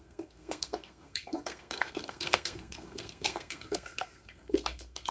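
A plastic bottle of hair dye being shaken hard by hand, making a quick, irregular run of clicks and knocks.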